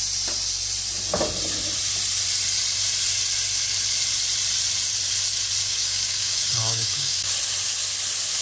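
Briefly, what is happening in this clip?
Chopped onions and tomatoes frying in hot oil in a pan on a high flame, a steady loud sizzle, while a wooden spatula stirs the masala as the tomatoes cook down.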